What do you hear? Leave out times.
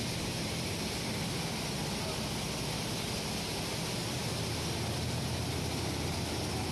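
Automatic grain-cleaning machine (grader with destoner) running: a loud, steady mechanical hiss over a low hum as grain flows through it.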